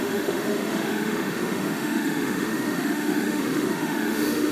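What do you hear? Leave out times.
Hydraulic pump and motor of an Adira upstroker press brake running steadily, a continuous mechanical hum.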